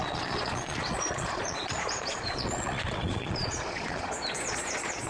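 Small birds singing: a run of short, high, quickly repeated chirping notes, over a low steady background noise. A couple of faint clicks come in the middle.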